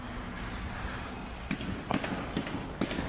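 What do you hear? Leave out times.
A steady low outdoor rumble.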